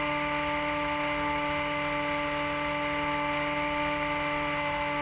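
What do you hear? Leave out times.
Dynam Hawk Sky RC plane's electric motor and propeller whining steadily in flight, heard from on board with wind rush.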